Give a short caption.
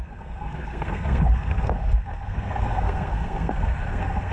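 Muffled, steady low rumble of flowing river water recorded by a camera underwater, with occasional knocks and clicks.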